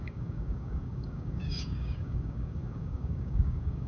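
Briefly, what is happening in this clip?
A bird giving three short, harsh calls over a steady low rumble.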